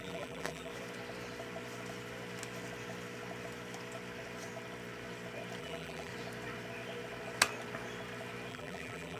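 A hot glue gun's tip is worked along glued mosquito screen on styrofoam, giving faint crackling and soft scratching over a low steady hum. There is one sharp click about seven and a half seconds in.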